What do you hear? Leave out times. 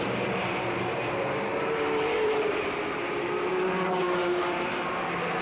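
A pack of racing sports cars, among them Porsche 917s and Ferrari 512s, accelerating past in a continuous stream. Several engine notes overlap, each rising and falling in pitch as cars come through.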